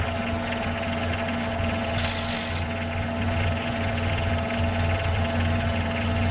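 Compact tractor engine idling steadily with a low, even hum, and a short burst of hiss about two seconds in.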